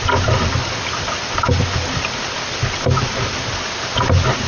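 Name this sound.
paddle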